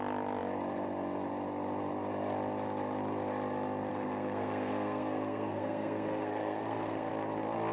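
Quad bike engine running at a steady throttle while under way, its note holding even, with a slight change in revs near the end.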